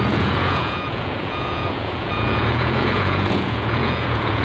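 A heavy truck's diesel engine running under load as it backs up a ferry's steel loading ramp, easing off about a second in and building again two seconds later. Its reversing alarm beeps at a steady pace of about one beep a second.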